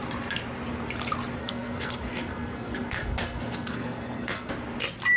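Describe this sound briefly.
Eggs being cracked one after another against the rim of a mixing bowl: a series of sharp taps and cracks over a faint steady hum.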